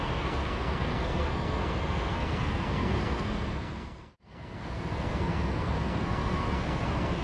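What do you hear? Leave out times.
Go-kart engine running at racing speed, heard from the driver's seat, with its pitch rising and falling as the kart accelerates and slows through the corners.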